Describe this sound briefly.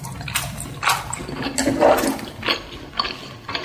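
Close-up eating sounds: wet chewing and smacking of flat glass noodles, with many small sticky clicks.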